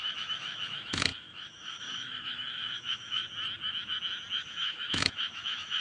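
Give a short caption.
A dense chorus of many frogs calling together in fast rattling trills.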